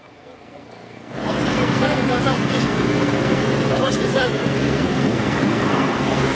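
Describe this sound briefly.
Sportbike engine revving hard and held high, its pitch wavering up and down.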